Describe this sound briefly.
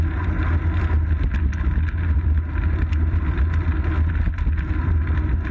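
Steady, loud low rumble of wind buffeting and road vibration picked up by a GoPro Hero 2 in its housing on the seat post of a moving bicycle.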